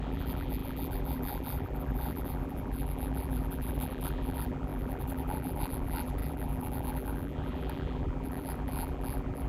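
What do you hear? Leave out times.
Drawing strokes scratching across sketchbook paper, in stop-start runs with short pauses between them.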